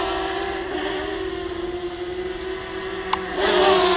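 DJI Mavic Mini's propellers giving a faint, steady buzz as the small quadcopter flies, fainter in the middle and louder again near the end. A small click about three seconds in.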